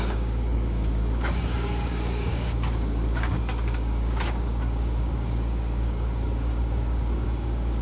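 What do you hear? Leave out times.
JCB 3DX backhoe loader's diesel engine running steadily as the backhoe digs and swings mud, with clanks and scrapes of the bucket and arm now and then, the sharpest late on.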